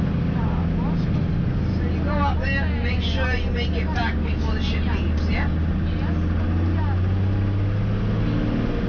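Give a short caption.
Minibus engine and road noise heard from inside the moving vehicle, a steady low hum, with voices talking at times over it.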